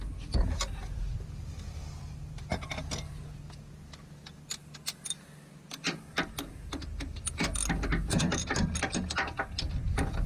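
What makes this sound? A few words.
breaker bar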